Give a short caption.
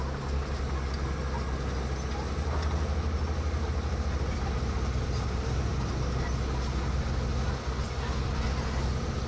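Diesel engine of heavy earthmoving machinery, a bulldozer or motor grader working gravel, running steadily with a deep, continuous rumble.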